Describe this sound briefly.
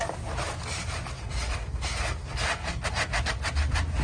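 Quick, irregular scrubbing strokes rubbed over a surface, cleaning off grime loosened by oven cleaner, over a low steady hum.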